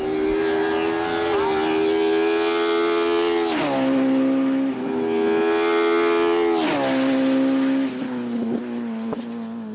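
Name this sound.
race car engine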